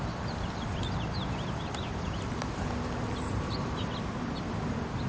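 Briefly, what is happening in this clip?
Small birds chirping, many short high calls scattered throughout, over a steady low rumble of outdoor background noise.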